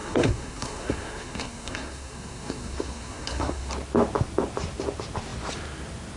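Handling sounds of thin cherry veneer sheets and strips of masking tape being pressed down across a seam: a sharp rustle near the start, then scattered soft ticks and crackles, bunched together about three to four and a half seconds in.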